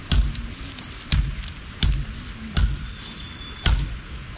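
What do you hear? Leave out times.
Steady chopping.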